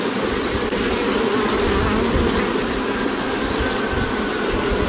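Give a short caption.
Carniolan honeybees from an open hive buzzing in a steady hum, with a few light clicks as the wooden frames are handled.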